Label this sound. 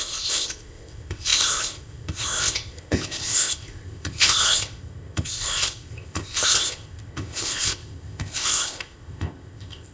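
knife sharpening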